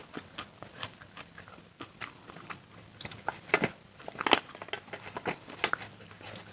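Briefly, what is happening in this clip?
A person eating close to the microphone: quiet, irregular crunching and chewing as raw carrot and grilled chicken are bitten and chewed.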